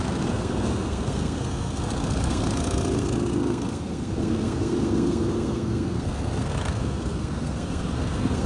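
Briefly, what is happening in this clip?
A long column of large touring motorcycles riding past in a steady stream, their engines running continuously.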